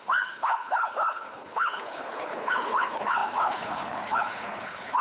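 A dog barking: about ten short barks, several in quick succession in the first second and a half, then more spread out.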